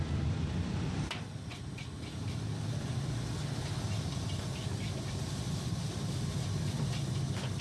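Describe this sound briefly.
Fried rice being stir-fried in a large iron wok: a metal spatula scrapes and knocks against the wok over the steady rush of a high-flame burner and the hiss of frying.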